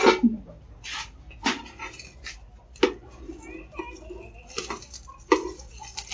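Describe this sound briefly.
Metal spatula knocking and scraping against a frying pan, along with the clatter of a metal plate and pot lid being handled: a string of irregular sharp clinks and knocks.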